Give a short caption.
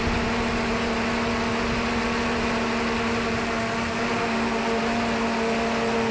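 3DR Solo quadcopter's four electric motors and propellers whining steadily, heard from a camera mounted right beneath them, over a rush of air.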